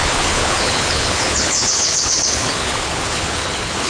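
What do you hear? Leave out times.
Steady outdoor nature ambience, an even hiss.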